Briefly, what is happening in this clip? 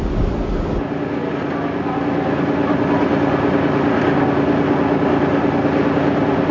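A motor vessel's engine running with a steady hum over the rush of water from its wake.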